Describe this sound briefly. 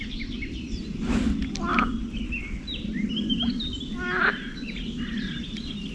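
A chorus of frogs croaking steadily, with many short bird calls over it.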